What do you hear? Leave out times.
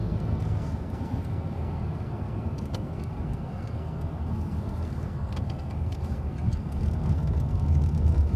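Car cabin road noise and engine rumble while driving.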